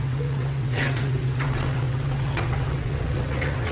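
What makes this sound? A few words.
scrub brush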